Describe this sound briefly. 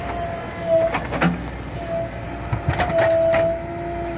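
JCB backhoe loader working: its diesel engine runs under load with a steady, slightly wavering whine from the hydraulics as the arm digs and swings.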